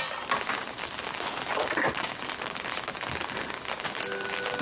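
Steady rain with a dense patter of drops ticking and crackling close by. A few steady held tones come in near the end.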